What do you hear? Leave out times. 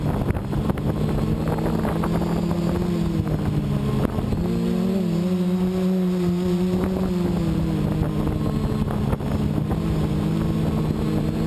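Quadcopter's electric motors and propellers droning steadily, heard up close from a camera on the frame, the pitch wavering and dipping briefly a couple of times as motor speeds change in flight.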